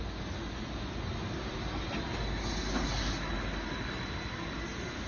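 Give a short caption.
Neoplan electric trolleybuses running past at street level.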